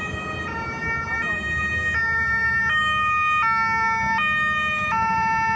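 Emergency vehicle's two-tone siren, switching back and forth between a higher and a lower pitch about every three-quarters of a second. It grows louder toward the middle and eases off near the end.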